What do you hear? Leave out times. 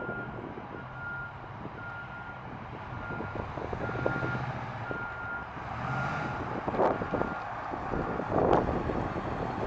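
The 1968 Chevrolet C10's 454 V8 running as the pickup drives slowly past.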